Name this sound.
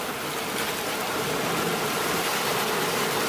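ocean waves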